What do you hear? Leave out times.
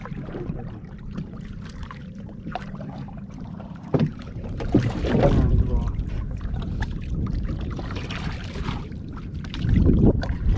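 Water lapping and sloshing around a small wooden outrigger boat, with low wind rumble on the microphone and occasional splashes.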